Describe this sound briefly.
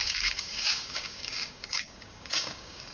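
Handling noise as a new wick is set on an aluminum can stove: short bursts of rustling and scraping.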